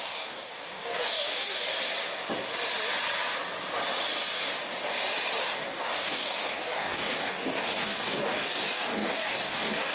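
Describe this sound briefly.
Saxon VI K class narrow-gauge tank locomotive 99 1715-4 pulling away with its train.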